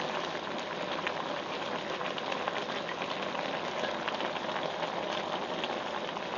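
Vegetables and shrimp cooking in a glass pot on a portable stove, with a steady low bubbling and sizzling crackle.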